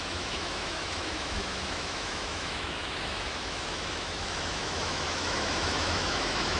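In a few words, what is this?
ambient noise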